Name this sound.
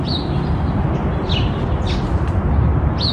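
bird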